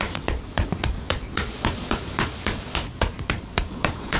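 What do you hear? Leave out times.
A hand patting a calico cat's rump over and over.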